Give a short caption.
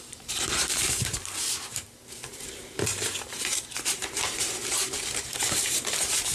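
Paper banknotes rustling and crinkling as a stack of dollar bills is gathered and fanned through by hand.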